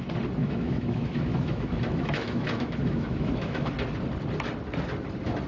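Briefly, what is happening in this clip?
Narrow-gauge steam train running along its track: a loud, steady rumble with many clattering clicks of wheels and rails.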